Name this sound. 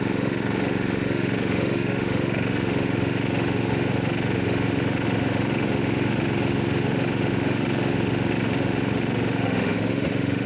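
tractor engine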